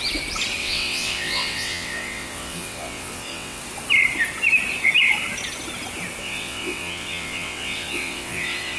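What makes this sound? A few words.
bird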